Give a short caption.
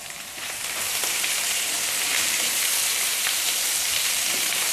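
Endive leaves frying in hot butter in a frying pan.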